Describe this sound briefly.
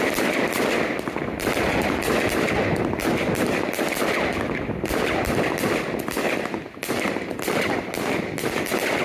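A 30-shot, 500-gram consumer firework cake firing in a rapid barrage: a quick run of sharp shots with dense crackling between them.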